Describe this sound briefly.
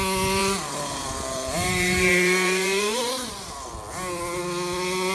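Small nitro glow engine (Kyosho GX21) in a Hot Bodies Lightning II RC buggy, revving up and down again and again as the car is driven, a buzzing whine that rises and falls in pitch.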